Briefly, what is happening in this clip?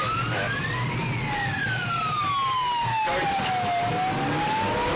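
Police car sirens on a slow wail.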